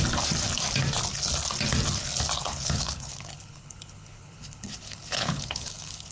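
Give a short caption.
Wooden spoon stirring a thick, wet paste of melting cheese curd in a stainless steel pot.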